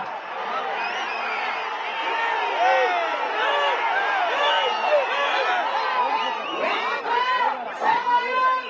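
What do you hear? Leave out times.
A crowd of men shouting and calling over one another, the handlers and onlookers urging the bulls on as they haul the stone block. A brief lull comes first.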